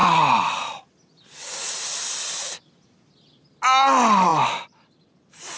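A man in pain from a hurt knee, groaning twice with a loud falling moan, each groan followed by a hiss through clenched teeth.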